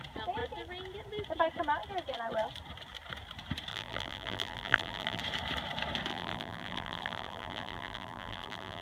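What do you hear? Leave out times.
Thoroughbred gelding trotting on a sand arena: soft, irregular hoofbeats in the sand.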